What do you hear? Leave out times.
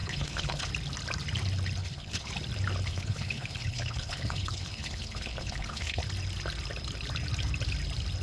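Small rock waterfall trickling and splashing steadily into a shallow pond.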